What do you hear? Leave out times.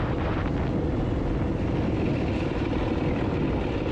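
Small motorcycle engine running on the move, heard from the rider's seat with heavy wind noise on the microphone; the bike slows down over the stretch.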